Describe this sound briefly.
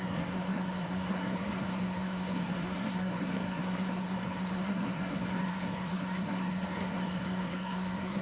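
Kubota DC-108X combine harvester's diesel engine running at a constant speed while the machine cuts rice, a steady drone with an even low hum that doesn't change.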